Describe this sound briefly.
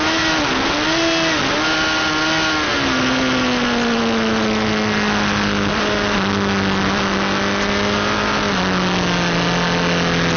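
Honda CBR1000 inline-four sportbike engine heard from on board at full throttle.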